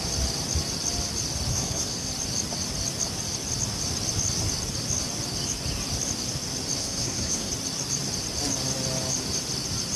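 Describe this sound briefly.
Insects chirring in a steady, high-pitched chorus with a fast even pulse.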